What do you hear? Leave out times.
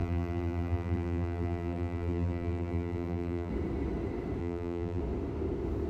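VR double-deck intercity train moving past the platform: a continuous rumble from the coaches on the track.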